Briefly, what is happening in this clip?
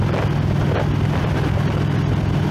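Harley-Davidson Road King's V-twin engine running steadily at highway cruising speed, with wind rushing past.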